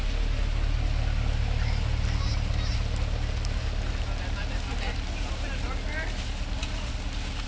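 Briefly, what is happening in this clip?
A car engine idling.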